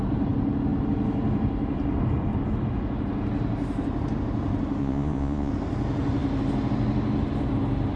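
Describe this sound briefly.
Steady road noise inside a moving car on a wet, slushy highway.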